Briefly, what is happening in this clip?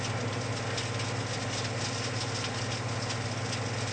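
Skid steer engine running steadily while it powers a Sweepster hopper broom, sweeping gravel off asphalt, with a steady hiss over the engine.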